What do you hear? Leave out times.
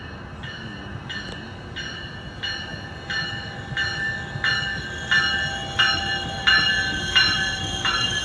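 A train rolling past, its wheels clicking at a regular beat over the rail joints and squealing in a high steady tone.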